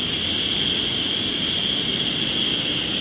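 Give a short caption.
Beef and garlic sizzling in a hot pan.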